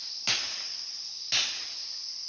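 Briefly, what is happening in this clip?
Steady high-pitched insect drone in forest.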